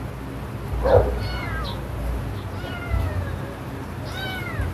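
Sick kitten mewing several times, thin high cries that slide in pitch, with a short louder noise about a second in.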